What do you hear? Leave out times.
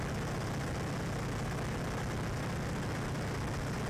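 Open-cockpit biplane in level flight: the engine and propeller run steadily at cruise with a deep, even drone, mixed with the rush of wind through the open cockpit.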